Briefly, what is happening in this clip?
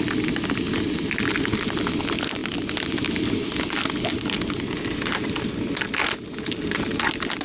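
Sausages sizzling and spattering on a hot portable griddle, with irregular sharp crackles, mixed with the crinkling of a plastic sausage package being opened and handled. A steady low hum runs underneath.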